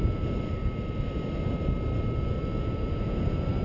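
Steady low rumble of wind rushing over the camera microphone of a paraglider in flight, with a faint steady high-pitched tone above it.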